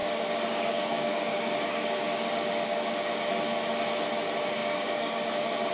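Steady whirring hum of the Denford Orac CNC lathe's electric motor running, with several constant tones in it.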